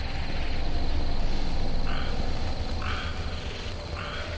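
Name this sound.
frogs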